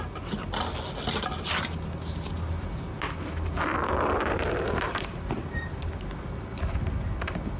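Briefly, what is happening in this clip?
Pet budgie playing with small plastic toys on a wooden floor.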